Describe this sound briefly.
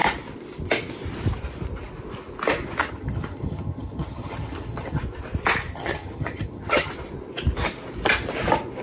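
Handling noises from packaging and candles being moved: a low rustling with about seven sharp clicks and knocks scattered through it.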